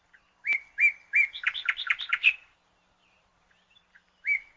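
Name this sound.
songbird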